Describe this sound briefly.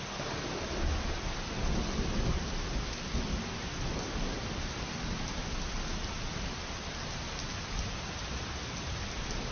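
Steady rain falling, with two rolls of thunder.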